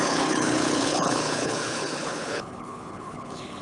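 Street traffic sound, with motorbike and car engines going by, swelling over the first second and then fading; the higher sounds drop out abruptly about two and a half seconds in.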